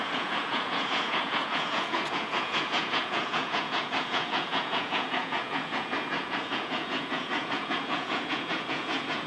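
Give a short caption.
Steam locomotive SNCF 141.R.1244, a two-cylinder 141 R Mikado, working under steam with a steady run of rapid exhaust chuffs.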